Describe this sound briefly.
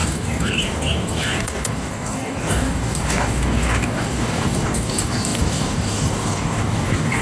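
Dog sounds over a steady low rumble.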